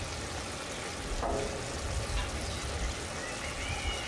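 Black rice in squid-ink seafood broth bubbling and sizzling in a steel paella pan over wood embers: a faint, steady hiss of simmering, as the rice finishes cooking on low heat.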